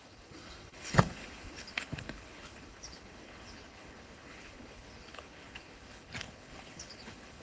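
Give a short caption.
Sharp knocks of a tool on stone during wall building.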